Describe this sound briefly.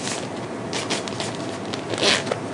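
Clear plastic packaging bag crinkling and crackling as it is handled and opened by hand.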